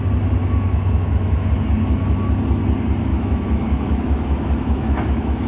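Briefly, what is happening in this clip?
Hitachi EX220LC excavator's diesel engine running steadily with a fast, even throb while the machine swings and moves on its tracks, with a few clanks from the tracks and undercarriage.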